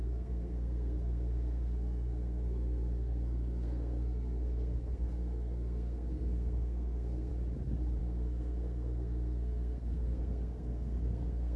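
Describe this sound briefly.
Diesel engine of an Amazon passenger riverboat running at a steady cruise, a deep, even drone with a constant hum.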